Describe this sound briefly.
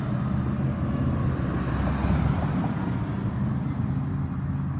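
Fire engine's siren winding down.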